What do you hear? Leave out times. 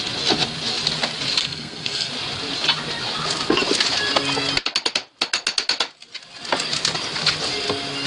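Plasma cutter cutting a steel flat bar.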